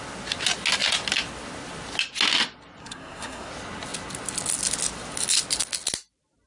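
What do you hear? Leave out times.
Hard plastic power bank casings and mid frame being handled: a scatter of clicks, taps and scrapes as the parts knock and slide against each other.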